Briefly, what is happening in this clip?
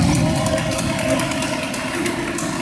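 Indoor futsal game in a hard-floored sports hall: players' voices and shouts ring in the hall, with many short sharp clicks and knocks from feet and ball on the court.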